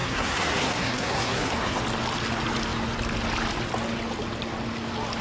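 Small waves lapping and trickling among the shoreline rocks, with many little irregular splashes and ticks, over a steady low hum.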